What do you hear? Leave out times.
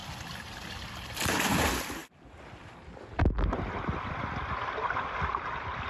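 A swimmer jumping into a pool.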